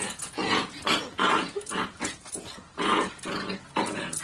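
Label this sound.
dog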